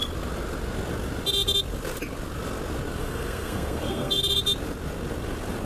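Steady motorcycle riding noise, wind buffeting the mounted microphone over the engine and tyres. Three short horn beeps sound over it, about two seconds apart.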